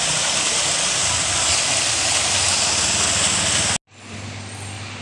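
Garden fountain's many water jets splashing into its pool, a steady rush of falling water. About three and a half seconds in, it cuts off abruptly to a quieter low, steady hum from refrigerated vending machines, with one short click near the end.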